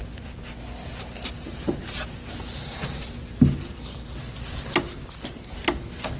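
Handling and movement noise close to the microphone: scattered soft knocks and rustles, with one louder thump about three and a half seconds in.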